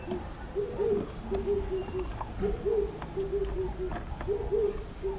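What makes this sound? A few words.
dove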